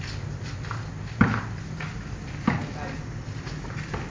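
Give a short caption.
Basketball game on an outdoor concrete court.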